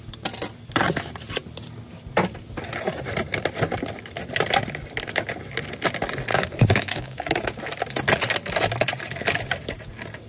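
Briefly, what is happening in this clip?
Action figure packaging being opened by hand: the cardboard window box handled and the clear plastic tray and bags pulled and crinkled, making irregular crackles, clicks and small tearing sounds.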